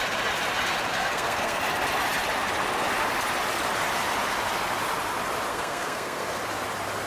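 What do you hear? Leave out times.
Massey Ferguson 510 combine running while harvesting soybeans, its engine and threshing machinery giving a steady mechanical rattle and drone.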